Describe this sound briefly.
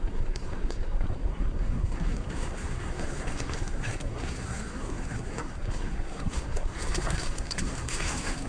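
A boat motor hums steadily at a low, even pitch under wind rumbling on the microphone.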